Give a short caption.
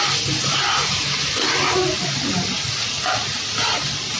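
Steel spatula scraping and stirring chopped-vegetable filling in a nonstick kadhai, the vegetables sizzling as they fry.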